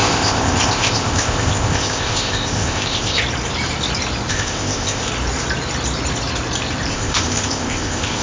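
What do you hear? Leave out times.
Northwestern crow pecking food from a ceramic bowl: a few sharp taps of beak on the dish.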